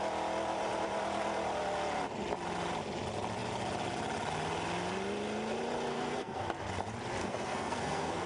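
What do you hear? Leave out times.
Dodge Ram pickup's V8 engine heard from inside the cab, revving up and dropping back again and again as the truck accelerates and backs off in a demolition derby.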